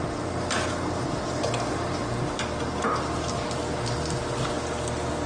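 Garlic, ginger and green onion pieces sizzling gently in hot oil in a nonstick frying pan, flavoring the oil before the fish goes in. A few sharp crackles come through, the clearest about one second and about two and a half seconds in.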